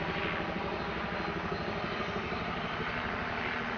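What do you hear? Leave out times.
A train running along the line in the valley: a steady rumbling drone with a low hum, without a clear exhaust beat.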